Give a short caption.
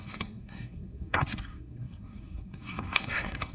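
Hardcover picture book being opened and its pages turned by hand: soft paper rustles and scrapes.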